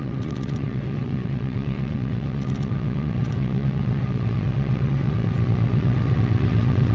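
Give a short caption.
Union Pacific GE diesel-electric locomotives approaching, their engines running with a steady low drone that grows louder as the train draws near.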